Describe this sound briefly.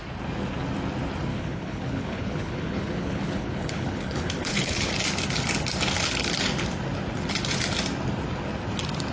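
Cookware sounds as instant noodles cook in a pot on an induction hob.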